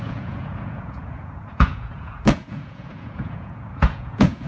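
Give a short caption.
Aerial firework shells bursting overhead.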